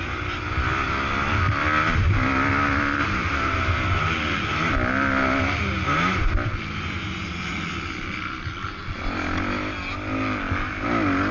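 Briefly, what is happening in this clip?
Motocross dirt bike engine revving up and down over and over as the bike is ridden hard around the track, heard close from the onboard camera with wind noise over it and a few sharp thumps from bumps.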